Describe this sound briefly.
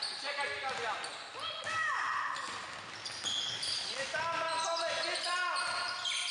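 Basketball game on an indoor court: many short, high sneaker squeaks on the sports-hall floor, with the ball bouncing.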